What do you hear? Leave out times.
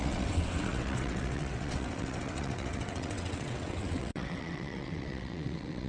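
Motor vehicles passing close by one after another, each swelling and fading, over a steady rumble.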